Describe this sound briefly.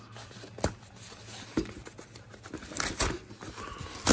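Cardboard mailer being opened by hand: scattered small rustles and taps of tape and card.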